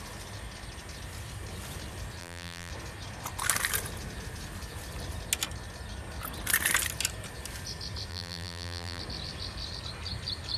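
A hooked snakehead splashing twice in short bursts as it is brought in. From about two-thirds of the way through, a bird's high chirp repeats three to four times a second.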